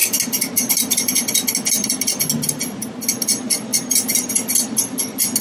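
Metal fork whisking oil and balsamic vinegar in a small ceramic bowl: a quick, steady run of light clicks and scrapes as the tines strike the bowl.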